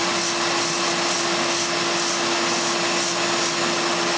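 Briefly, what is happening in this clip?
Shop-Vac wet/dry vacuum running at full speed with one steady whine over a rush of air, its nozzle held to a dusty refrigeration condenser coil.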